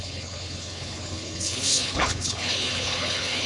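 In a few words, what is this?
truck engine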